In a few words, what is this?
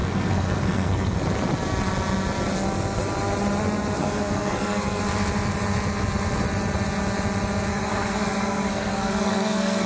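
drone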